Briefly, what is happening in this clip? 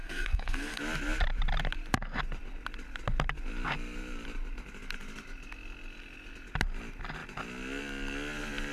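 Dirt bike engine under way, its pitch rising and falling again and again as the rider works the throttle and gears. A constant low rumble runs underneath, and sharp knocks come now and then from the bike bouncing over the rough trail.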